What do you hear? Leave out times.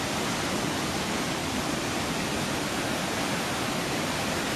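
Magog River white water pouring over rocks and a dam spillway, a loud, steady rushing with no let-up.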